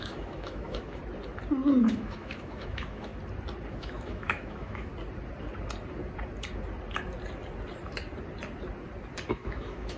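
Close-miked chewing of a fried momo after a bite, with soft crunches and small wet clicks throughout. About one and a half seconds in comes a short hummed voice sound that falls in pitch.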